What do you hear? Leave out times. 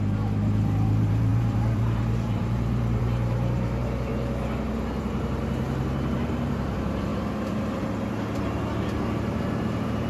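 Gardner six-cylinder diesel engine of a Bristol RE bus, heard from inside the saloon while the bus is under way.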